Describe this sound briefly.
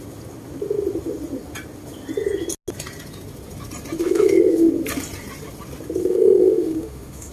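Domestic pigeons cooing. Soft, broken coos come first.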